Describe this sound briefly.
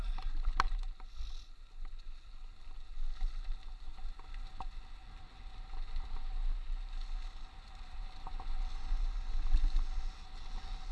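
Mountain bike descending a dirt trail at speed: a steady low rumble of wind buffeting the action camera's microphone and tyres rolling over dirt, with a few sharp knocks from the bike jolting over bumps.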